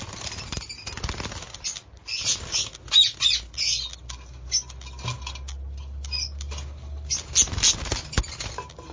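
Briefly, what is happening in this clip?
Caged parakeets chirping and squawking in many short, high calls.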